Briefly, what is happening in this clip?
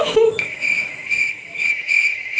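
Cricket chirping.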